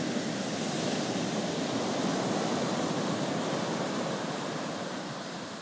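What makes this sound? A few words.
ocean surf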